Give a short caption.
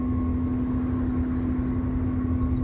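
Bus diesel engine under way.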